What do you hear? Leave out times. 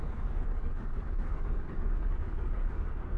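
Steady road noise inside a moving car: low rumble of tyres and engine.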